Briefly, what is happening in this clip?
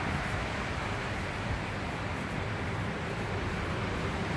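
Steady outdoor background noise: a constant low rumble and hiss with no distinct events.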